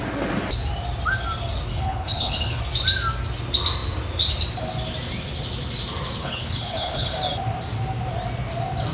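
Many small aviary birds chirping and tweeting, with quick high calls and a few short rising notes starting about half a second in, over a steady low hum.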